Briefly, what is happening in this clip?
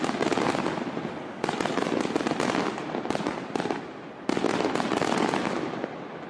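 Fireworks display.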